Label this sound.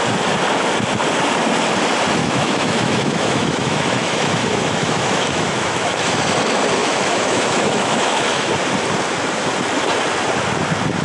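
ocean waves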